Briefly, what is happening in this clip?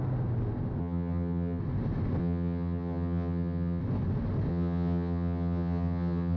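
Loud, steady drone inside a glider cockpit during an aerotow launch: the tow plane's engine and propeller ahead, with the rush of air past the canopy.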